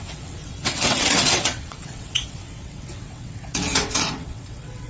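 Steel wire skimmer clattering as crisp fried pakoras are tipped off it, in two short bursts, about a second in and again near four seconds.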